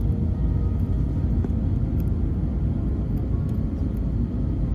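Steady low rumble of an Airbus airliner heard from inside the passenger cabin: engine and airflow noise.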